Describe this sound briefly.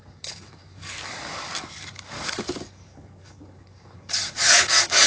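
Bauer random orbital sander running on the weathered wood of a carved nameboard.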